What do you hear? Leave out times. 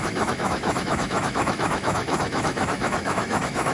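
Handheld torch flame running steadily with a fast flutter, played over wet epoxy on a turning tumbler to pop the surface bubbles.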